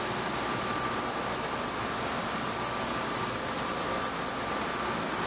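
Steady, loud rushing of ventilation air with a thin, steady whine running through it.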